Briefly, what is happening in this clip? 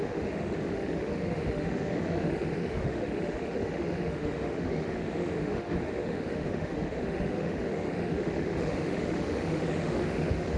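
Steady low rumble of wind on the microphone and a calm sea, with a faint steady hum underneath.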